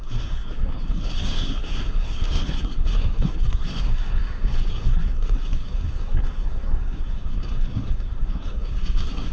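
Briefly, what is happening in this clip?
A car driving along a road, recorded by a camera mounted outside on its hood: a steady, heavy wind rumble on the microphone over the car's running noise.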